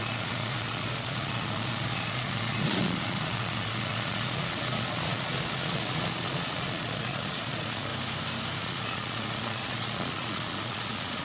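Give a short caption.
Kubota crawler combine harvester's diesel engine running steadily as the machine creeps forward on its tracks, with a few sharp clanks along the way.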